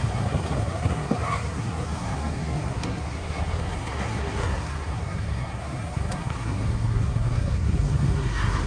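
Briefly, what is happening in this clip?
Lifted Jeep Cherokee's engine running at low revs in a low, uneven rumble as it crawls over a rocky ledge in four-wheel drive, swelling as the throttle opens. A few sharp knocks come through, likely tyres or the underbody hitting rock.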